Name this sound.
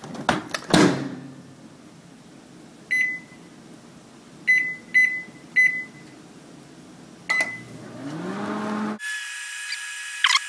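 microwave oven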